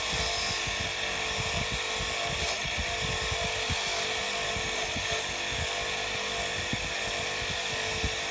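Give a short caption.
Electric bench grinder with a wire brush wheel running steadily, its wire bristles scrubbing rust and old paint off the metal housing of a spring balance pressed against it.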